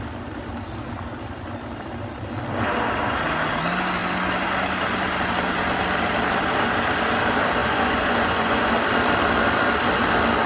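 Vitamix blender motor running, pureeing chunks of roasted sweet potato and carrot with coconut milk and water into soup. It starts at a lower speed and steps up to a louder, higher speed about two and a half seconds in, then runs steadily with a constant hum that rises slightly in pitch a second later.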